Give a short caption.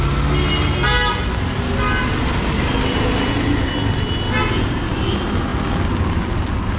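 City street traffic.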